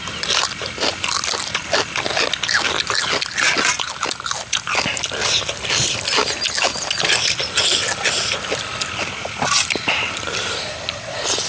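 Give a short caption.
Close-up eating sounds: chewing and slurping of a spicy noodle salad, metal spoons clicking and scraping on a steel tray, and crisp bites into raw vegetables. These come as many short, irregular clicks and smacks.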